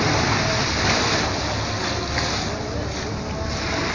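Sea waves washing and breaking over shoreline rocks, a steady rush of surf that swells and eases every second or so, with wind buffeting the microphone underneath.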